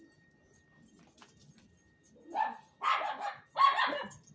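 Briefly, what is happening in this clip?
A dog barking.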